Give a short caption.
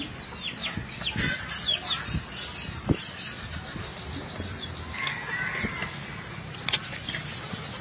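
A metal ladle and spoon clink and scrape against an aluminium pot and serving bowls in a string of short, irregular knocks while sauce is stirred and spooned.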